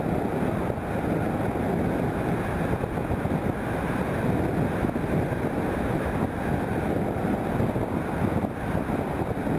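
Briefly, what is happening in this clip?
Steady drone of the Skyhunter 1.8m RC plane's electric motor and propeller mixed with wind rush, picked up by a camera mounted on the plane in flight.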